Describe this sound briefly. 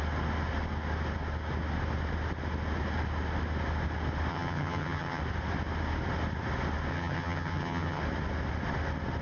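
Cessna 172's piston engine and propeller droning steadily in flight, heard through the cockpit headset intercom.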